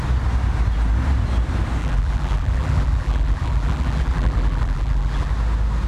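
Wind buffeting the microphone: a steady, fluctuating low rumble with a fainter hiss above it.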